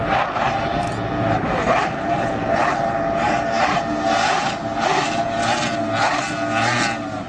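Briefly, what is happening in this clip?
Racing powerboat engines running at high speed, the pitch wavering as the boat skims the water.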